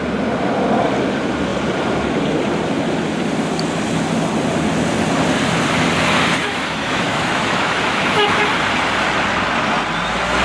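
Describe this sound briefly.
A dump-truck snow plow approaching and passing, its engine running and its lowered plow blade scraping the snowy road.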